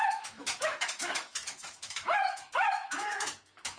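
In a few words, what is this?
dog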